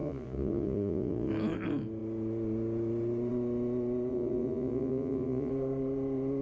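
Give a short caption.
Kawasaki ZX-25R's four-cylinder engine running steadily at low road speed.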